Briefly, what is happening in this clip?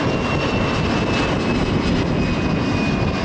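Jet engines of a climbing Airbus A320-family airliner running overhead: a steady, loud rumble with a faint whine that slowly falls in pitch as the aircraft passes and climbs away.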